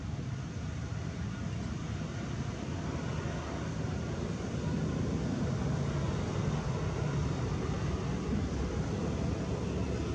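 Steady road-traffic noise from motorbikes passing on the street, growing a little louder about halfway through.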